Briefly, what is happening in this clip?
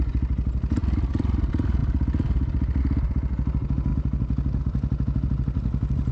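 Enduro motorcycle engine running under way on a trail.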